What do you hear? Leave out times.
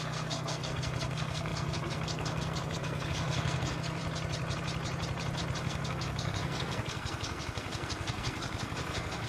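Miniature single-cylinder model diesel engine starting up.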